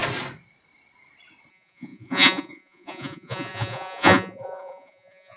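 Kitchen handling noises as a serving plate is fetched: a few short rustles and knocks, the sharpest a single knock like a cupboard door shutting about four seconds in.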